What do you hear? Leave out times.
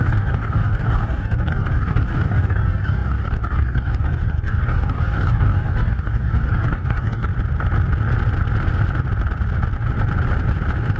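Loud, steady wind noise on a helmet-mounted camera's microphone from air rushing past a skydiver, an unbroken rush with no distinct events.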